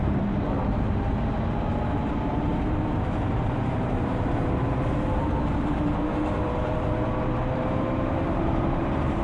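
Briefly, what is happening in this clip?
Mercedes-Benz O530 Citaro city bus with a ZF Ecomat automatic gearbox under way. Its engine note rises and levels off in stages as it drives.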